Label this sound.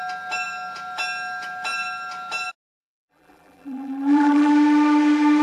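steam whistle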